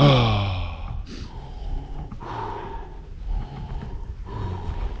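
A person's voiced sigh about a quarter second in, falling in pitch over most of a second, followed by several quieter breaths.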